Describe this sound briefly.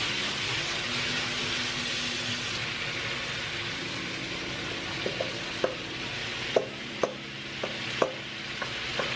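Curry chicken frying in a pot, sizzling steadily while it is stirred with a spoon.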